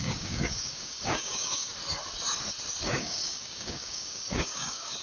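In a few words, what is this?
air blow gun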